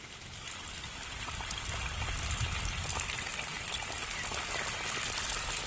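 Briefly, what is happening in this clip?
Stuffed pitha pastry deep-frying in hot oil in a wok: a bubbling sizzle with small crackles.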